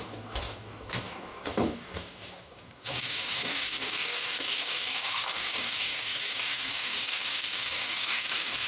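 A bathroom tap is turned on about two and a half seconds in and runs steadily, water splashing. Before it come a few light knocks and one sharp thump about one and a half seconds in.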